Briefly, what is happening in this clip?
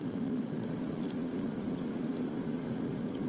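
Water drizzled from a plastic cup over a modelling-clay landscape in a foil pan, falling as scattered faint drips and ticks, over a steady background hum.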